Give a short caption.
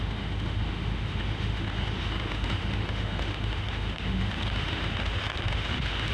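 Steady patter of light rain.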